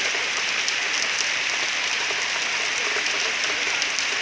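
Steady hiss of rain with scattered faint drop ticks.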